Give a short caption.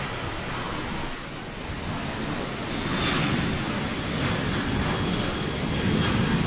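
Jet airliner taking off.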